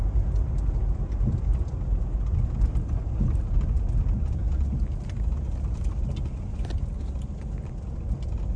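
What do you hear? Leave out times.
Road and engine noise inside a moving car's cabin.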